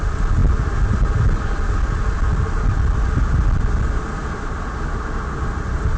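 Steady road and engine noise inside a moving vehicle's cabin: a loud low rumble with hiss, easing off a little about three and a half seconds in.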